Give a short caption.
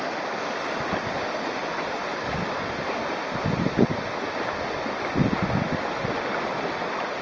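Steady rush of river whitewater in a rapid, with a few short low thumps from wind buffeting the microphone.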